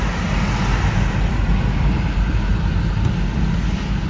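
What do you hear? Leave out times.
Car driving on a wet road, heard from inside the cabin: a steady low rumble of engine and tyres with a haze of road and rain noise.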